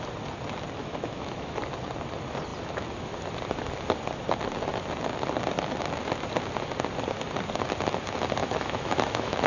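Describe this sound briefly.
Rain falling, the separate hits of many drops heard over a steady hiss.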